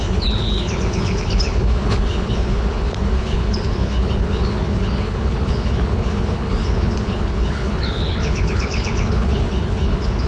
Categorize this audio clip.
Soundscapes > Nature